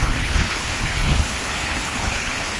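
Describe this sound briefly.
Floodwater running, a steady rushing of water.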